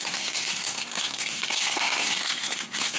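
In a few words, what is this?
foil wrapper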